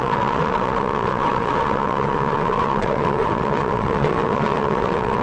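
Steady rushing wind and road noise of travelling along a road at speed, with a constant hum in it.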